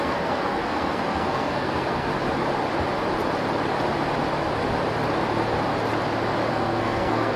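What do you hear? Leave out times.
Rushing stream over rocks.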